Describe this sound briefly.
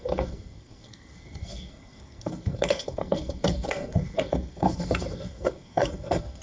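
Irregular clicks, taps and light rattles of hard plastic as a car side mirror's housing and its removed glass are handled.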